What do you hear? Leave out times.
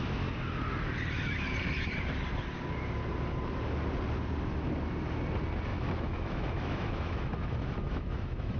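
Go-kart engine running hard at speed, heard from the driver's seat, with the tyres squealing through corners.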